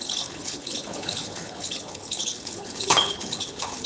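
Water from a garden hose spraying and splashing onto a car's tyre and door panel, a steady hiss broken by small splashes, with one louder, sharper sound about three seconds in.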